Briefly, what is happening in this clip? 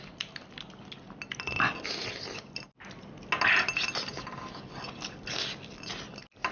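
A person eating chicken curry by hand: wet chewing and mouth sounds, with scattered light clinks from metal rings and bangles against a steel bowl.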